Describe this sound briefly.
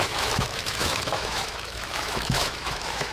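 Gloved hands kneading and turning raw chicken wings in thick wet batter in a metal bowl: wet squelching and the crinkle of thin plastic gloves, with many small irregular clicks.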